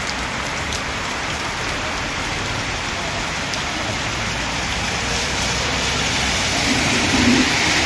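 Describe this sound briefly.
Heavy rain pouring onto a flooded street: a steady, dense hiss of rain hitting water.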